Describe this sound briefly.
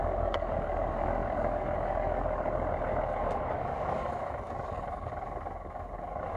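Lifted Jeep Cherokee off-roader on huge mud tyres driving through snow.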